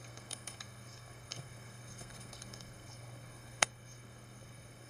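Low steady hum with a few faint small clicks, then one sharp click a little under four seconds in: a computer mouse button clicked to step to the next photo in an image viewer.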